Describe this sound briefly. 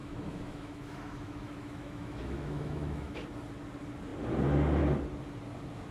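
Motor yacht's machinery idling with a steady hum, held alongside a pontoon during mooring.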